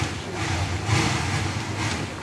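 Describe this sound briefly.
Small Orenstein & Koppel 0-8-0T narrow-gauge steam locomotive working slowly.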